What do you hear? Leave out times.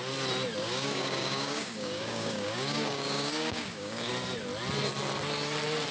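Backpack brush cutter's small petrol engine running under load, its pitch rising and falling over and over as the cutting head swings through grass. The machine is freshly serviced and running at full power.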